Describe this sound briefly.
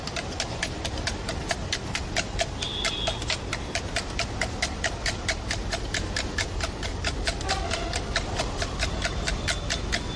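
Eggs being beaten by hand in a small steel bowl, the utensil clicking against the metal in a rapid, even rhythm. A steady low rumble runs underneath.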